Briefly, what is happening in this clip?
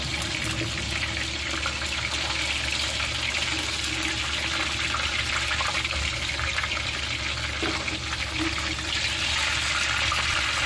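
Food sizzling in hot oil in a wok, a steady frying hiss that grows slowly louder.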